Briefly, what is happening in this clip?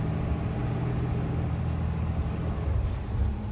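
Steady low rumble of a moving vehicle heard from inside the passenger cabin, with engine hum that shifts in pitch as it changes speed.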